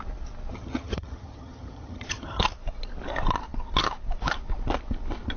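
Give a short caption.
Close-miked biting and chewing of frozen ice cream bars on sticks: many small crunching and crackling clicks as the coated ice cream is bitten and chewed, over a low steady hum.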